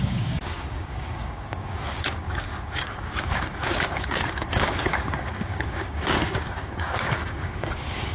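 Close-up handling of small objects: irregular sharp clicks, snips and crinkly rustles, several a second. They come after a steady low rumble that cuts off about half a second in.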